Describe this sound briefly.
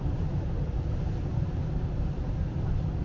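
Steady low rumble from inside a tram car.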